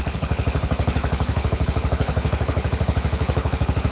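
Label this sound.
utility vehicle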